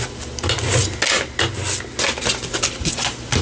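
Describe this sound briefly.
Paper dollar bills and the plastic pocket pages of a ring binder rustling as pages are flipped and bills are handled.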